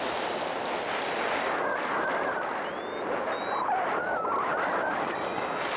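Steady rushing wind buffeting the microphone of a camera carried by a paraglider pilot in flight.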